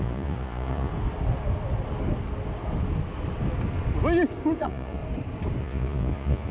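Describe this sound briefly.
Steady wind buffeting the microphone and road rumble from a road bicycle riding along at speed in a group of cyclists.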